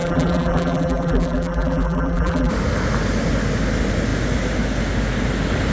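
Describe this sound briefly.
Surf breaking and washing up a sandy beach, with wind rumbling on the microphone.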